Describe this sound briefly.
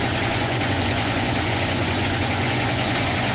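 Supercharged nitro funny-car engine of a 1989 Pontiac Trans-Am idling in a loud, steady cackle through open exhaust headers, with no revving.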